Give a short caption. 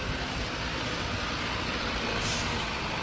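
Loaded dump truck's diesel engine running as the truck moves.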